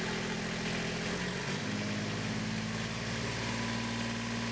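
Fire engine's engine-driven water pump running steadily, building pressure. About one and a half seconds in, the engine note shifts up and settles at a new, higher steady pitch.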